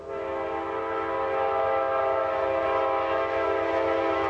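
A train's multi-note air horn sounding one long, steady blast that starts just after the beginning, over the low rumble of the approaching train.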